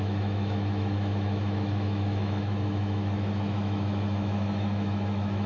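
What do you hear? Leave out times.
Electric potato grinding machine's 3 hp motor running with a steady, loud hum.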